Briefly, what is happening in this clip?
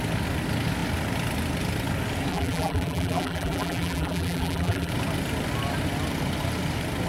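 Several antique farm tractor engines running steadily together, a dense low rumble with no change in level, with people's voices faintly mixed in.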